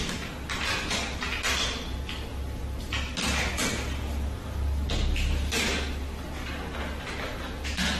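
Adhesive aluminium foil tape crinkling and scraping as it is pressed and smoothed by hand onto a refrigerator's sheet-metal side, in short irregular rustling strokes.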